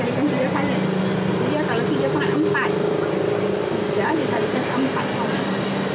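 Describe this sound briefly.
Passing motor vehicles.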